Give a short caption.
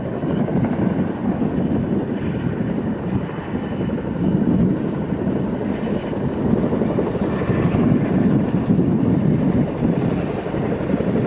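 CH-47 Chinook tandem-rotor helicopter in low flight and hover, its two rotors beating with a rapid, steady chop.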